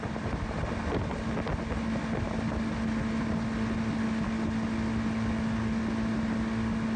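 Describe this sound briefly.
V4 outboard motor running steadily at speed under load, its engine note over the rush of the wake and wind on the microphone.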